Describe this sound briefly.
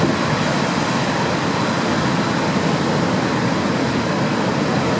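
Heavy sea surf breaking around rocks, a steady rush of noise that swells slightly now and then, with wind on the microphone.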